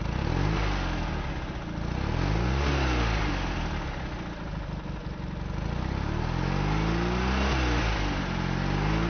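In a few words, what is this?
car engine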